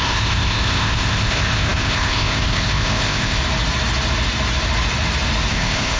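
Dirt late model's newly installed carbureted crate V8 running steadily and loudly just after start-up, with a strong low exhaust beat.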